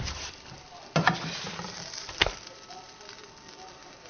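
Pancake batter sizzling in a hot frying pan, with a clunk about a second in and a sharp click about halfway through.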